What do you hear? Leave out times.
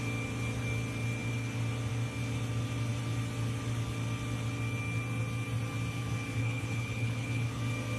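Yanmar 8LV 370 hp V8 turbo diesel running hard with the boat under way, heard loud through the open engine hatch.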